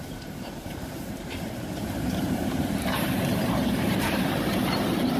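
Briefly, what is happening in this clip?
An older Polish-built tram rolling close by over curved track at a junction.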